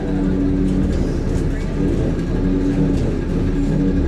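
Steady low engine and road rumble heard from inside a moving vehicle, with indistinct voices over it.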